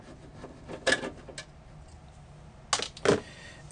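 Hands handling the plastic back cover of an AT&T UNIX PC 3B1 monitor housing: a few light knocks about a second in, then two sharper knocks around three seconds in as the loosened cover is gripped.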